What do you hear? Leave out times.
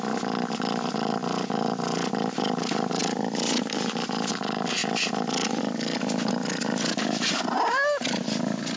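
Domestic cat purring steadily.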